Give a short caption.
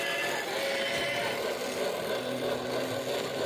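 Small electric motor of a Lionel toy train running round the track of an alarm-clock base, a steady mechanical whirr.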